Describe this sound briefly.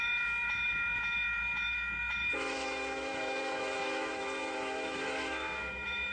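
A grade-crossing bell rings steadily while the train approaches.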